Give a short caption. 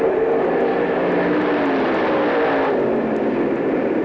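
Several dirt-track race car engines running on the track, their overlapping notes rising and falling as the cars accelerate and back off through the turns.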